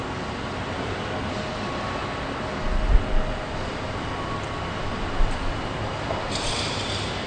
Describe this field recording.
Getting Wasted, ‘‘when wasting time you are exposed to time and its existence. When doing the opposite which is doing something ‘useful’ you tend to forget about time and its existence. ........ Here wasting time corresponds with wasting life. Getting wasted is also an escape from the reality of time from this perspective.’’